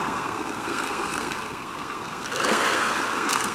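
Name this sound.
water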